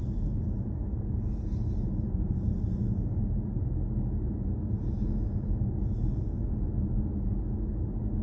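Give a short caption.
Steady low rumble inside the cabin of a BMW i4 M50 electric car, with no engine note: road and tyre noise while driving. Faint short hisses come and go over it.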